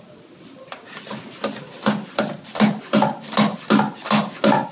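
A raw potato being pushed across a mandoline slicer's blade, about a dozen quick rasping slicing strokes, two or three a second, growing louder; they begin about half a second in and stop just before the end.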